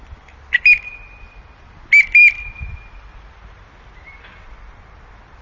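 Short, high recall whistles calling a free-flying African grey parrot back: a pair of notes about a second in, then a louder pair about two seconds in, each trailing off briefly.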